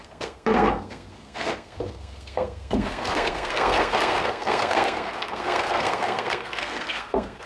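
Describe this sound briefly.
Kitchen food preparation on a wooden counter.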